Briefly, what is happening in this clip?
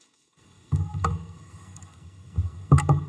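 Handling noise on a lectern microphone as it goes live.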